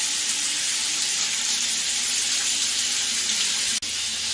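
Shower running, water spraying onto the tiled wall with a steady rushing hiss. It is a final drain test, after the blockage was cleared. The sound cuts out briefly about four seconds in.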